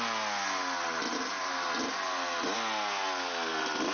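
Dirt bike engine revving in repeated throttle blips: the pitch jumps up sharply and sinks back slowly, about four times, roughly every second and a half.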